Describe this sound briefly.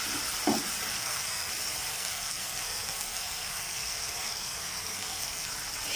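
Onion and capsicum frying gently in oil in a kadai over a lowered flame, a steady soft sizzle.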